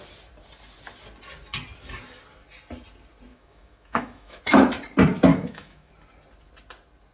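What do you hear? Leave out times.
A ceramic wall tile being trimmed and handled by hand: scattered light clicks and short scraping.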